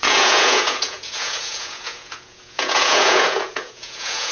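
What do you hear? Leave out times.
Handfuls of M&M's being tossed and mixed by hand in a stainless steel pot.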